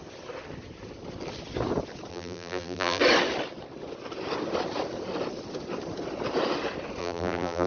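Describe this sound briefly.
Wind rushing over the microphone while riding downhill on packed snow, with the scrape of sliding over the snow beneath it.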